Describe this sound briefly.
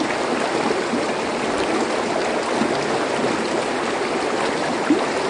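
Shallow mountain river rushing over stones, a steady rush of water with a few brief louder splashes.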